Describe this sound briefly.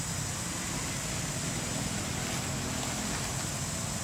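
Steady outdoor background noise, a low rumble under a high steady hiss.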